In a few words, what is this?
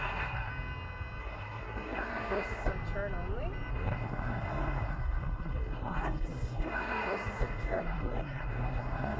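car horn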